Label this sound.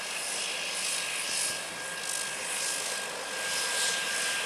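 turboprop aircraft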